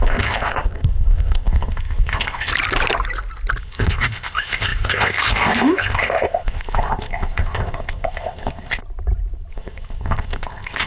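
Water sloshing and gurgling around a camera held just below the surface, heard muffled, with a steady low rumble, several swells of splashing noise and scattered small knocks and clicks.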